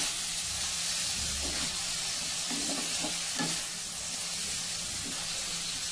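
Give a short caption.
Shredded cabbage, onion, carrot and bell pepper sizzling in oil in a steel kadhai on low heat, a steady hiss.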